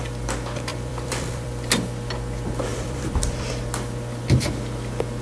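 Foam swab wiping the wiper blade in the cleaning station of an Epson 7880 printer: a handful of faint, irregular clicks and taps against the plastic parts, over a steady low hum.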